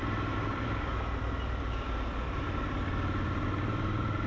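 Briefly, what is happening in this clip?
Triumph Scrambler 1200 XE's parallel-twin engine running steadily on the move, its pitch drifting slowly up and down.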